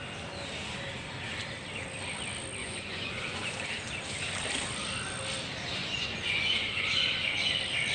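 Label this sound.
birds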